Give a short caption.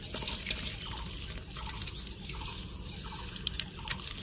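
Water splashing and dripping as a mesh net full of small tengra catfish is shaken out into a pot.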